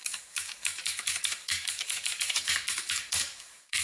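Computer keyboard being typed on, a quick run of key clicks that pauses briefly about three and a half seconds in and then resumes, as C code is edited.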